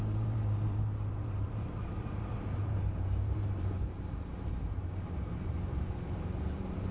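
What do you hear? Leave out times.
Porsche 944 NA's 2.5-litre four-cylinder engine heard inside the cabin through its 3-inch custom exhaust with twin Simons mufflers, driving at moderate road speed.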